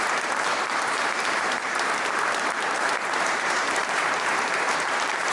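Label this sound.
applause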